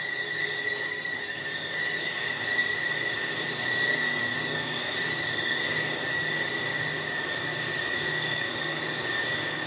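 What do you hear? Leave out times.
Double-stack intermodal cars of a freight train rolling around a tight curve, their wheel flanges squealing steadily and high-pitched over the rumble of the wheels.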